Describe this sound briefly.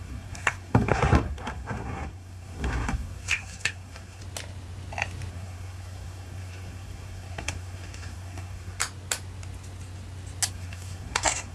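Hard objects being handled during a camera unboxing: scattered sharp taps, clicks and clinks as items are picked up and set down. A steady low hum runs underneath.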